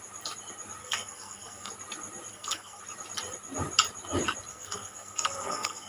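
Eating sounds of people taking rice and curry by hand: scattered small wet clicks of lips smacking and chewing, with a few louder, lower smacks about three and a half seconds in.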